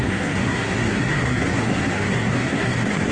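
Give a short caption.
Steady roar of plant machinery running inside a coal-fired power station.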